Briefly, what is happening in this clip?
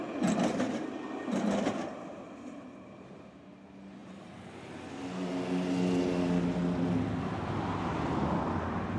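Alstom Citadis 302 trams on a city street.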